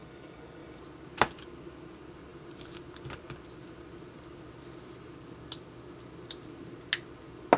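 Handling noise on a tabletop as a leather sheath and tools are picked up and set down: scattered light clicks and taps, a sharp knock about one and a half seconds in and a loud double knock near the end, over a low steady hum.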